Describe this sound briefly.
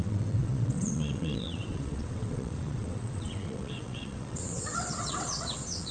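Wild songbirds calling.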